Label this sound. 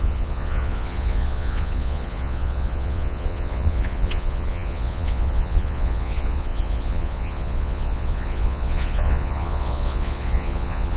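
insects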